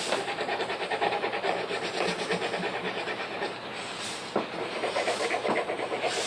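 Wax crayon rubbed rapidly back and forth on paper, a fast scratchy rasping, with a short break and a single tap a little past halfway.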